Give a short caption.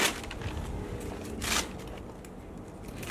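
Masking tape and newspaper masking being peeled and pulled off a spray-painted scooter seat.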